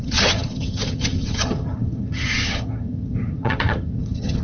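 Paper-crafting handling noise: a cardstock card slid and handled on a cutting mat, with short rustles of paper and a few light taps near the end.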